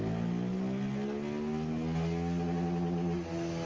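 Motorcycle engine revving up under load on a chassis dynamometer during a power run, its pitch climbing steadily, with a brief dip about three and a half seconds in.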